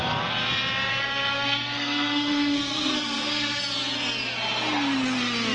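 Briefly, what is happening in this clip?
Several air-cooled two-stroke kart engines running hard, their overlapping high whines rising and falling as the karts accelerate out of corners and pass by. A steady low hum lies underneath.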